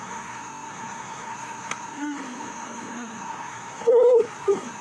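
A boy's short, loud hoot-like vocal 'hoo' about four seconds in, followed by a shorter falling one, over a steady high hiss. A quieter low voice comes just before.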